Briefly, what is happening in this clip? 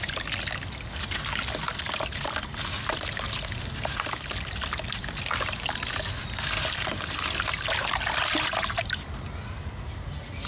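A block of dry red dirt is dipped and crumbled by hand in a bucket of water. Water sloshes and dribbles.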